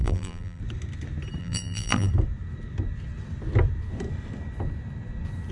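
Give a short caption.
Scattered knocks and clunks of a front strut and coil-spring assembly being worked out of the wheel well past the upper control arm.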